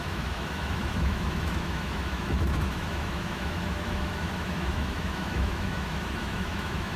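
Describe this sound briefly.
Heuliez GX437 hybrid articulated bus heard from inside the passenger cabin while moving: a steady rumble of drivetrain and road noise with a faint steady high whine, and a few knocks and rattles.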